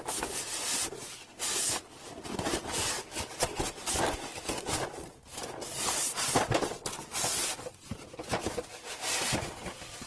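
Cardboard and styrofoam packing rubbing and scraping in irregular bursts as boxed parts are pulled out of a foam tray by hand.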